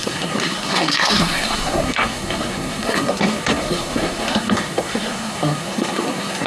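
Irregular knocks and splashes aboard a small fishing boat on the water, over a steady low background hum.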